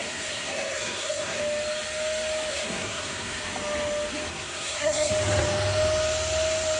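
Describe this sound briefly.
Vacuum cleaner running steadily with a high motor whine, sucking rainwater out of a soaked car floor.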